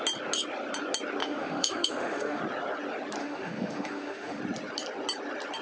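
A metal spoon clicking and scraping against a ceramic plate while scooping rice, many small irregular clinks over steady background noise.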